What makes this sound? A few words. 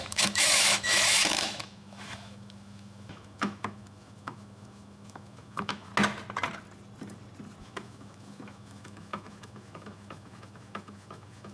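ratchet wrench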